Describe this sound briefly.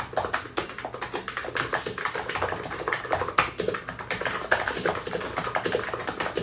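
Continuous fast typing on an ABKO HACKER K980 keyboard with 45 g electro-capacitive (contactless) switches: a dense run of key strokes.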